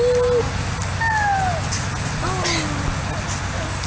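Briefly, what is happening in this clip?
VW Beetle's air-cooled flat-four engine running steadily at low revs under load as the car crawls up a muddy slope.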